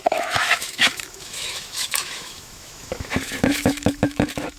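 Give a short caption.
Chicken broth poured and scooped from a plastic bowl into a metal pot of rice with a plastic ladle: irregular scrapes, splashes and light knocks.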